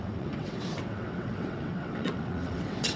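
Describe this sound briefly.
Light metallic clicks and taps of small parts being handled as a throttle cable is fitted to a mower engine's carburetor linkage, a few scattered.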